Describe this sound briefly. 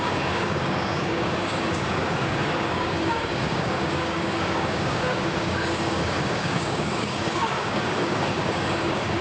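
Freight train of covered hopper cars rolling past at close range: a steady rumble and clatter of steel wheels on the rails, with a faint steady whine running under it.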